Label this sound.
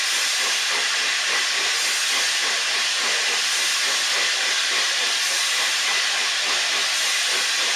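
steam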